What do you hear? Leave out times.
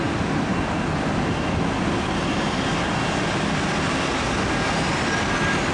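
Airbus A330-300 jet engines at takeoff thrust as the airliner speeds down the runway, lifts off and climbs away.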